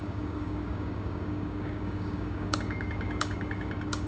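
Powered Nice Robus gate-motor control unit giving a steady low hum while it runs its bus search, then three sharp clicks about 0.7 s apart near the end with a quick run of faint ticks between them.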